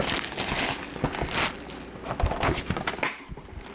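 Cardboard trading-card box being handled and opened: uneven rustling and scraping of cardboard and plastic wrap, with one sharp snap about three seconds in.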